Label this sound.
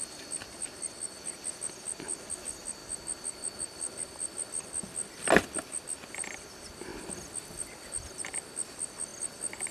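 insect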